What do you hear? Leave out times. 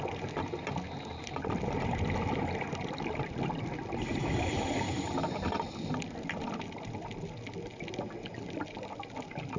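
Scuba regulator breathing recorded underwater.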